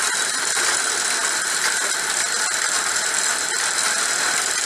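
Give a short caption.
Rows of belt-driven screw-making machines running in a workshop: a steady, dense metallic clatter and rattle.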